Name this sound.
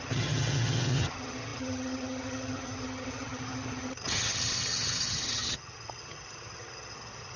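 power tool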